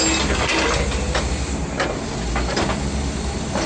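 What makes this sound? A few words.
hydraulic breaker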